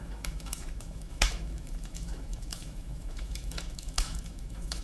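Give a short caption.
Wood fire burning in a fireplace.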